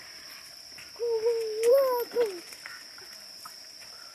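Insects drone steadily at one high pitch. About a second in, a drawn-out hooting call holds for about a second, rises slightly, then drops away.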